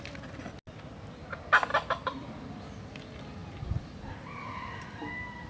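Rooster calling: a quick run of sharp clucks about one and a half seconds in, the loudest part, then a longer drawn-out call around four seconds in.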